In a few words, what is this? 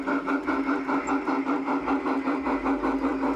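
model train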